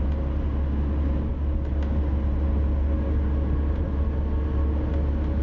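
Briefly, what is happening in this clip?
Steady rumble of a bus running at speed, heard from inside the cabin.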